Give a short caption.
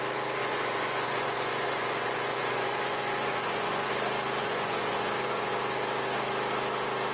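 Small carburetted engine driving a DC generator, running steadily with its electrical load switched off.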